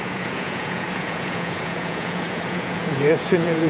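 Steady, even outdoor background noise with a faint low hum, and a man's voice speaking briefly near the end.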